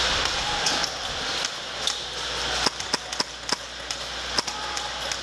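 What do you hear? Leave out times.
Airsoft guns firing single shots.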